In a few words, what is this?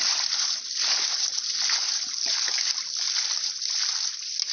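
water splashing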